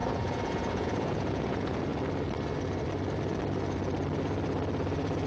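Helicopter rotor and engine running steadily, heard from inside the cabin, with a fast, even chop of the blades.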